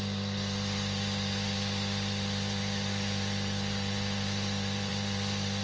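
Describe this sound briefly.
Quick 861DW hot air rework station blowing hot air onto a surface-mount chip to melt its solder: a steady electric hum with a hiss of air.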